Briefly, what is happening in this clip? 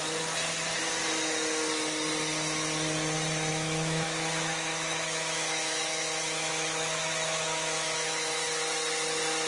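Parkside random orbital sander running continuously while it sands raw pine with a 40-grit hook-and-loop disc: a steady motor hum over the rasp of the abrasive, its pitch wavering slightly as it works.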